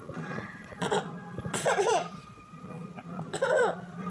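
Laughter in three short bursts, about a second and a half apart.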